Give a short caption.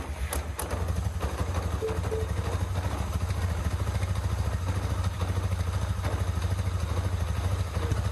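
2009 Polaris Sportsman 550 XP ATV's single-cylinder engine starting and running steadily, with a few faint clicks. It is on a test run after a new drive clutch spring was fitted to cure lurching at idle.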